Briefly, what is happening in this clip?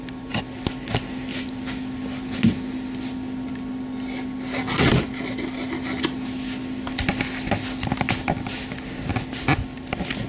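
A knife cutting the tape along the seams of a cardboard box, with irregular scratching and tearing and sharp knocks against the cardboard.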